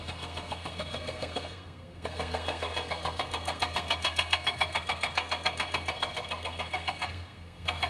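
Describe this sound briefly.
Heavy diesel earthmoving machinery at work.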